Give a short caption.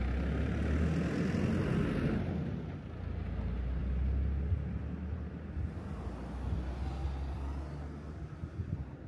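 Small trucks and vans driving past close by.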